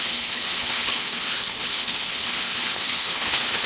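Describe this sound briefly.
Floured pork chops frying in hot oil in a skillet.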